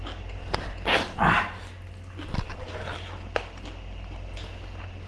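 A man coughs twice in quick succession, harshly, about a second in, while eating spicy curry. A few light clicks and taps at the table follow, over a steady low room hum.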